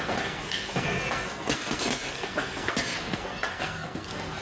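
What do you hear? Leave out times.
Boxing gloves striking a hanging heavy punchbag, a run of sharp slaps and thuds at uneven spacing, over steady background noise.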